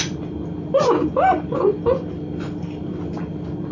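A woman's short 'mmm' sounds of delight while eating: a quick run of four or five brief humming moans, each rising and falling in pitch, about a second in.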